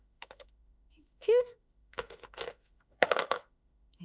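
Wooden craft sticks clicking and clattering against one another as they are drawn one at a time from a bundle held in the hand, in several short bursts, the loudest near the end.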